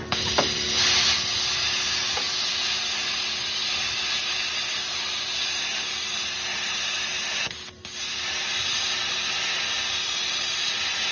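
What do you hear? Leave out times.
Arc cutting torch cutting into steel, a loud steady hiss with the crackle of the arc, stopping briefly a few times as the trigger is released.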